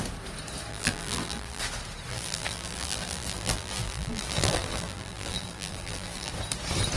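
Nylon pet play tunnel rustling and crinkling as a small dog scrambles on and through it, with many irregular sharp clicks and knocks.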